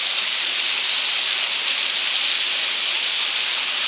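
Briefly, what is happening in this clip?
Steady rushing of a small waterfall spilling over rock ledges.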